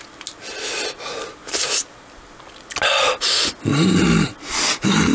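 A man's sharp breaths and gasps through the mouth, a few short bursts, followed by two low voiced grunts near the end.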